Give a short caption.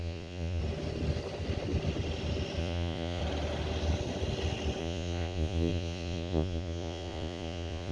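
Diesel engine of a John Deere tractor towing a loaded silage trailer past.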